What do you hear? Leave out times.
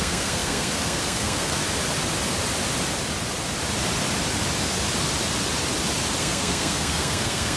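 Iguazu Falls.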